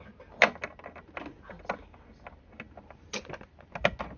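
Scattered clicks and knocks of an Ethernet cable's plug being pushed into a router's broadband port and handled, the loudest about half a second in and about three seconds in.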